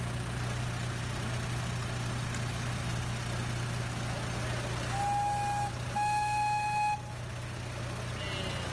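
Ride-on miniature train running with a steady low hum. About halfway through its whistle sounds twice at one steady pitch, a short toot and then a longer one.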